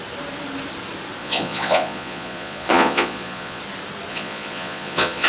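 Stainless steel kitchenware clinking and knocking at a gas stove: a couple of light clinks about a second in, a sharper knock a little later, and the loudest clanks near the end.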